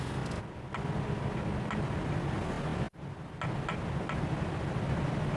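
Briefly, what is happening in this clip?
Fingertips tapping on a tablet's glass touchscreen while typing Braille chords: a scattered run of short, light taps, some in quick pairs, over a low steady hum.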